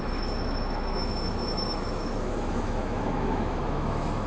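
Steady vehicle noise heard from inside the cabin of a car or van, with a faint high whine for the first couple of seconds.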